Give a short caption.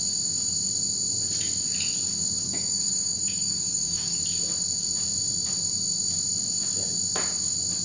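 Crickets chirring in a continuous high drone that stays steady throughout, with a few faint clicks over it.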